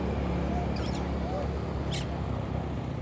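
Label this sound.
motorcycle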